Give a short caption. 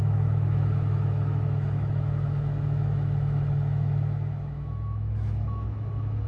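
Komatsu GD655 motor grader's diesel engine running steadily under load as it works material.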